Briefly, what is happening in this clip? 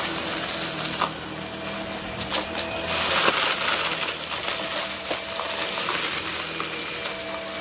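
Hart vacuum cleaner running on carpet, its motor whining steadily while it sucks up shredded paper fluff and small hard beads. The beads rattle and crunch through the head and tube in repeated loud surges.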